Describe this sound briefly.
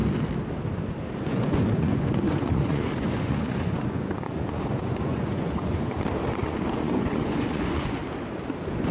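Aerial fireworks display: shells bursting one after another in a dense, continuous run of overlapping booms. At several points there are spells of crackling from glittering stars.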